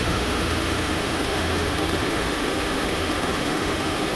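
Engine of a first-generation Ford Edge idling with its electric radiator cooling fans running: a steady low hum under an even rushing of air.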